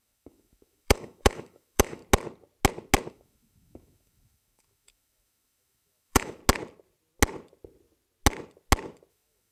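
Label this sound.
pistol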